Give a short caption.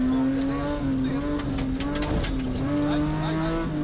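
Rally car engine heard from inside the cabin, revving hard and rising and falling in pitch with gear changes and lifts.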